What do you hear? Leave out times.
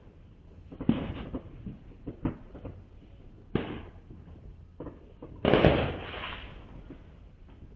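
Neighbourhood fireworks going off: repeated loud booms with rumbling echoes.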